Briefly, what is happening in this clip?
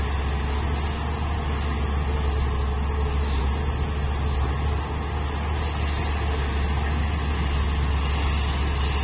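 Large diesel engine of a Hitachi Zaxis 470H excavator running steadily with a deep low hum while the machine digs.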